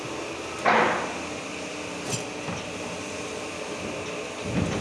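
A single loud metallic clank about a second in, ringing briefly, then a few lighter knocks and some low thumps near the end, over a steady background hum.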